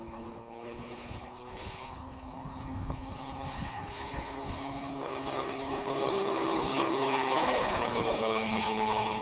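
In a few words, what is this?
airplane engine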